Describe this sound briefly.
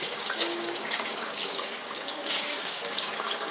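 Kitchen faucet running a steady stream of water that splashes over a puppy's fur and the bather's hands into a stainless steel sink.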